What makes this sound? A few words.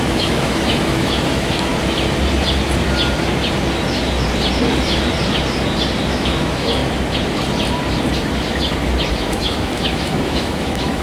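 bird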